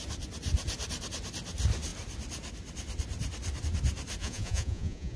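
Fingers rubbing caked soil off a crusty George III copper halfpenny: a fast, even, scratchy rubbing that stops near the end, over low handling bumps.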